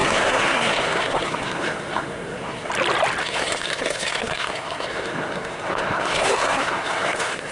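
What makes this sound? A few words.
water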